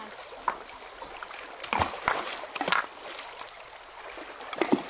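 Shallow stream water running over rocks, with several sharp knocks and splashes as river stones are lifted and set down against other stones to build a stone fish trap.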